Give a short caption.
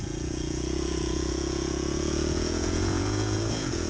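Honda CRF100F dirt bike's four-stroke single-cylinder engine being ridden hard, its pitch rising and falling again and again as the throttle is opened and closed.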